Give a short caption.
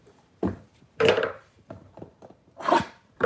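Hands handling a cardboard trading-card blaster box on a tabletop.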